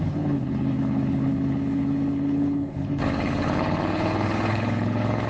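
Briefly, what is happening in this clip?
Aston Martin GT4 race car's V8 engine heard from inside the cockpit, accelerating hard through the gears: the engine note climbs and drops back sharply at each upshift or lift, several times.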